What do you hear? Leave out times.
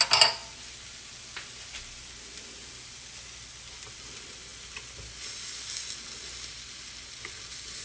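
Durian flesh sizzling on the hot plates of an open electric waffle maker, a steady frying hiss.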